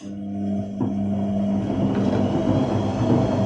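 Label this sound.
washing machine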